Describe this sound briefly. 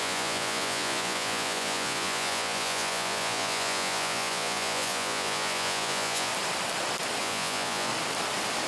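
A fast, shallow river rushing over rocks, a steady roar of white water.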